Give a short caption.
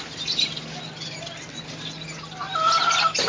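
Aviary finches chirping faintly.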